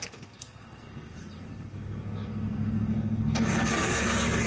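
Mazda Autozam AZ-1's turbocharged three-cylinder engine on a cold start after months sitting, its weak battery boosted by a charger: it cranks, growing steadily louder, then catches and runs about three and a half seconds in.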